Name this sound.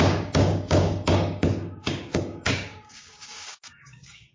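candy crushing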